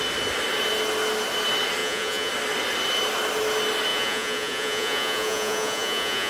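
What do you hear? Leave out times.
Hoover FloorMate wet hard-floor cleaner running steadily, its suction motor giving a constant whine over the rush of air as it is pushed across a wet hardwood floor, drawing up the cleaning water.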